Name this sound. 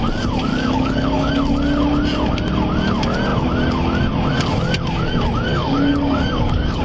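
police siren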